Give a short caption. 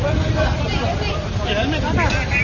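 A group of people talking and calling over one another, over a steady low rumble.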